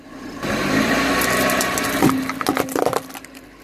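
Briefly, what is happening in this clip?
A car's tyre rolling slowly over small objects and crushing them, with sharp cracks and snaps of breaking plastic several times and the crunch of crisp rice cakes. Under these the car's engine runs and revs lightly as it creeps forward.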